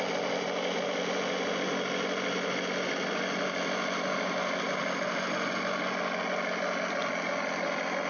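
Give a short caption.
Radio-controlled scale model KV-1 tank running, giving a steady, unbroken engine-like drone.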